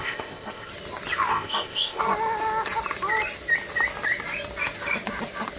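Mixed flock of chickens, Muscovy ducks and geese feeding from a bowl of rice: a jumble of clucks and short calls over pecking and scuffling. A longer drawn-out call comes about two seconds in, followed by a run of short high calls.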